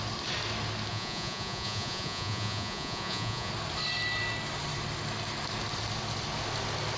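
Steady low mechanical hum with a constant hiss over it, and a brief high double tone about four seconds in.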